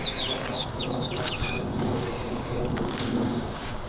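A small bird chirping a quick series of short, falling notes in the first second and a half, over a steady low rumble of wind on the microphone.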